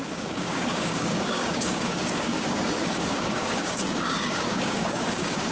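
Steady rushing of a flowing stream, with a few faint clicks.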